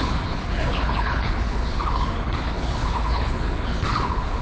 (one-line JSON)
{"title": "中壢藝術園區, Zhongli Dist., Taoyuan City - in the Park", "date": "2017-08-02 15:19:00", "description": "in the Park, Bird call, play basketball, Footsteps, traffic sound", "latitude": "24.97", "longitude": "121.23", "altitude": "123", "timezone": "Asia/Taipei"}